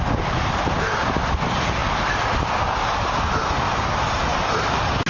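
Steady wind rush and low road rumble on a cyclist's helmet-mounted camera microphone while riding along a road. The sound drops out for an instant about five seconds in.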